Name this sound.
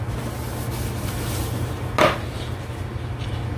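whisk on bowl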